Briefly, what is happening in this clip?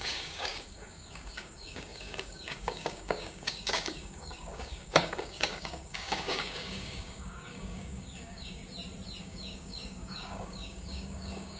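Stiff clear plastic blister packaging crinkling and crackling as it is opened, with the paper instruction sheet and the plastic trimmer head handled; scattered rustles, with three sharp louder plastic clicks.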